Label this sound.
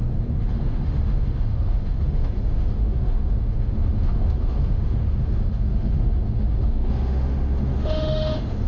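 car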